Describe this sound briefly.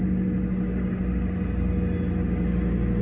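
Long Island Rail Road diesel-hauled train of bilevel coaches passing.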